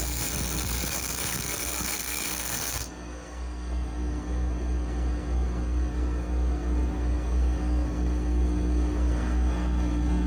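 MIG welding arc crackling and hissing steadily for about three seconds, then cutting off suddenly. An engine idles underneath with a steady low throb that carries on once the arc stops.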